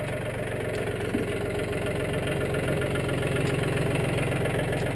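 John Deere 870 compact tractor's three-cylinder diesel engine running steadily at idle.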